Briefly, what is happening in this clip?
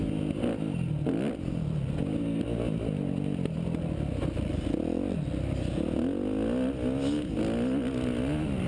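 Dirt bike engine riding a motocross track, its revs rising and falling continuously with throttle and gear changes.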